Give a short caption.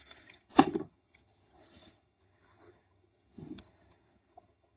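Cardstock and paper rustling and light clicks as small paper flowers are handled and pressed onto a card box.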